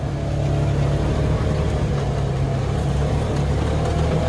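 Engine of a side-by-side utility vehicle running steadily under way on a dirt track, heard from inside its open cab, picking up a little about a second in.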